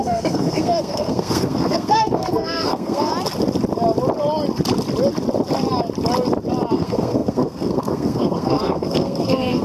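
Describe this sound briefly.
Wind buffeting the microphone and choppy water washing against a kayak's hull as it is paddled, a steady rush throughout.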